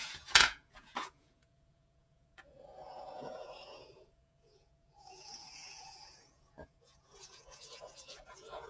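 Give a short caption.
Paper being rubbed and pressed down along the edges of a cardstock-covered chipboard album cover with a handheld tool, in scratchy strokes that come and go. There are a few sharp knocks.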